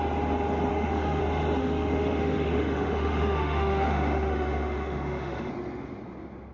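Pratt & Whitney PW1100G geared turbofans of an Airbus A321neo running at taxi power: a steady whine over a low rumble and a rushing hiss, fading away near the end.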